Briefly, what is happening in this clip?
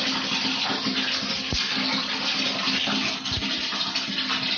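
Water from a wall tap running steadily into a plastic bucket.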